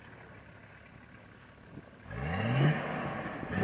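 Off-road 4x4's engine, faint at first, then revving up steeply about two seconds in, easing off, and revving up again near the end as the vehicle pulls forward through the grass under load.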